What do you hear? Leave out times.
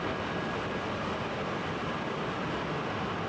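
A coupled JR East E6-series and E5-series Shinkansen, 17 cars with 13 powered, pulling away from a station platform and accelerating.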